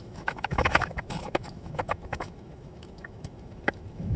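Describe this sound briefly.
Small wooden jigsaw pieces being picked up, shuffled and set down on a cork board: a faint, irregular scatter of light clicks and taps, with busier clusters now and then.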